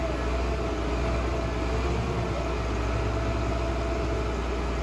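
Heavy diesel truck engine running steadily at idle, a deep rumble with a steady whine above it.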